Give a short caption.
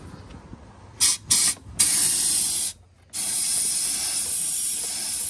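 Compressed-air blow gun fired in repeated blasts of hiss into the car's body drains to blow them clear.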